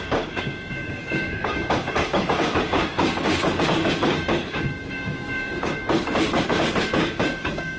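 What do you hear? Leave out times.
Metro Trains Melbourne suburban electric train passing over a level crossing where it crosses tram tracks.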